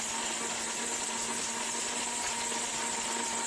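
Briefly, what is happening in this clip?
ORPAT blender with a stainless-steel jar running at full speed, its motor whining steadily while whole dried turmeric pieces rattle and grind against the steel jar. The motor runs continuously.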